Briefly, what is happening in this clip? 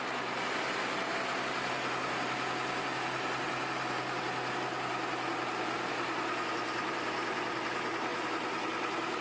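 Case tractor's diesel engine running steadily under load while pulling a reversible plough through stubble.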